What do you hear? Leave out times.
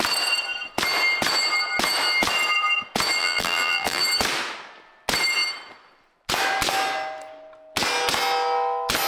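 A steady rushing noise while the shooter runs.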